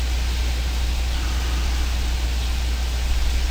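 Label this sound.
mouse click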